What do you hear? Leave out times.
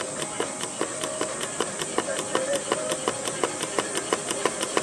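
Stuart 10H model horizontal steam engine running steadily.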